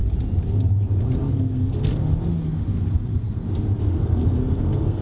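SEAT Cupra's turbocharged petrol engine heard from inside the cabin while accelerating, its note rising twice over a steady low rumble of road noise.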